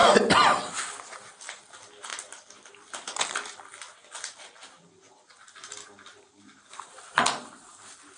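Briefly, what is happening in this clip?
Crinkling and clicking of a clear plastic packet being unwrapped and handled close to the microphone.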